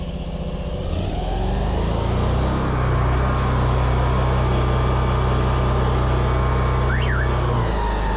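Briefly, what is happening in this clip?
Engine-driven high-pressure sewer jetter running.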